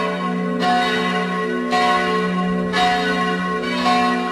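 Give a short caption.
Full peal of church bells.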